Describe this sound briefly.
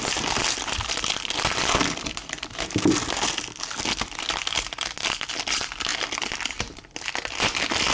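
Foil trading-card booster packs being torn open and crumpled by hand: continuous irregular crinkling and crackling of the wrappers.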